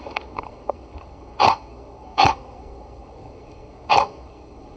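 Airsoft gun firing single shots: three sharp cracks spaced about one to two seconds apart, and a fourth starting right at the end. A few light clicks come in the first second.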